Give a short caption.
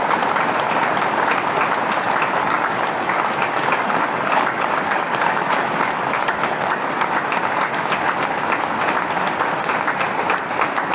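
Large outdoor crowd applauding steadily, many people clapping at once.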